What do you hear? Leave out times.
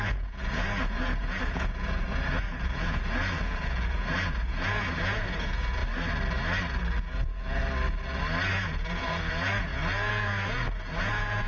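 Yamaha 61X 701 two-stroke twin, breathing through an expansion-chamber exhaust, driving a Kawasaki X2 stand-up jet ski at speed. The revs keep rising and falling as the craft hops across the water, with spray splashing over the hull.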